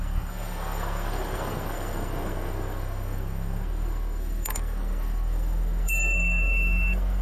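ATV engine running steadily, with a noisier stretch of tyres through mud and water early on. About five and a half seconds in, a bright ding rings for about a second.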